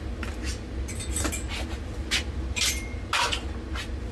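A few sharp clicks and light metallic clinks from hands working at a portable generator's control panel and fittings, the loudest about three seconds in, over a steady low hum. The generator engine is not running.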